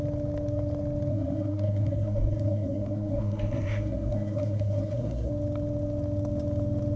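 Portable propane gas grill burners running at full flame: a steady low roar with a constant, unwavering hum.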